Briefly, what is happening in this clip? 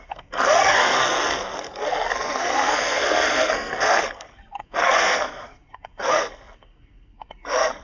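Toy RC rock crawler's electric drive motor and gearbox whining in about ten bursts as the throttle is pressed and let off.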